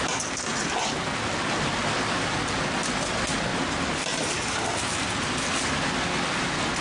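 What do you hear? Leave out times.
Steady hiss with scattered clicks and rustles as chopped squirrel meat is handled on a banana leaf.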